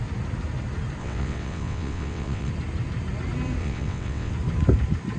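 Car engine running with a steady low rumble, swelling briefly about four and a half seconds in, and a sharp click just after.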